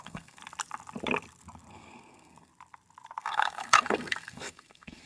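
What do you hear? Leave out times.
Iced cola drunk from a glass close to the microphone.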